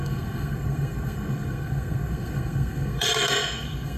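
A kitchen utensil striking a mixing bowl of cake batter: a quick cluster of three or four ringing clinks about three seconds in, over a low steady hum.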